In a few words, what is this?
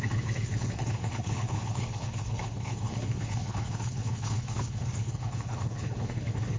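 car engine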